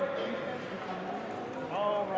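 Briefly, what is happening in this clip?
Ice hockey game in an arena.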